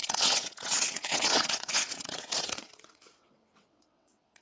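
Crinkly wrapper of a jumbo baseball card pack rustling as it is opened, stopping about three seconds in, followed by a few faint ticks of cards being handled.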